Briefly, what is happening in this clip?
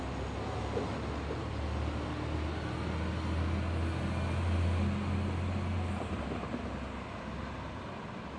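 A streetcar running on city street track: the rumble of its wheels on the rails, mixed with street traffic.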